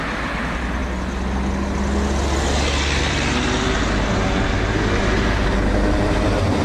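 Steady road-traffic noise, a low rumble under an even hiss.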